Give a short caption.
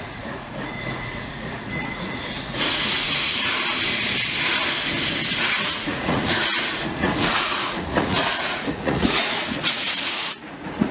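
Steam tank locomotive approaching with a train of coaches, running over a low rumble to a regular high pinging.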